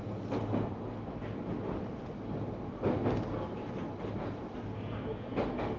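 Running noise heard inside the car of a JR Kyushu 813 series electric train: a steady rumble of wheels on rail, broken by a few sharp knocks as the wheels pass rail joints. A faint high tone comes in near the end.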